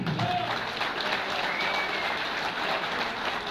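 Audience applauding: dense, steady clapping from a crowd that breaks out abruptly at the start and keeps on without a break.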